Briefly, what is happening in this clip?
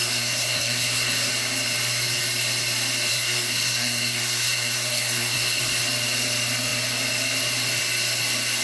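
Electric drive motors of a motorized rocking bed frame humming steadily as the bed rocks.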